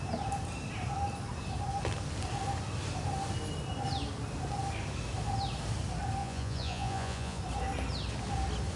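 Birds calling: one repeats a short, even note about twice a second, while another gives a quick, high, falling whistle about once a second, over a steady low rumble of background noise.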